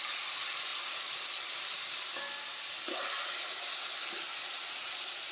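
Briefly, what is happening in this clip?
Metal spatula scraping and clicking against a large wok as onions, tomatoes and green chillies fry.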